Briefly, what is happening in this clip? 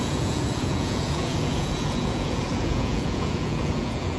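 Hiroden 5000-series Green Mover low-floor tram at the platform, with a steady hum and rumble.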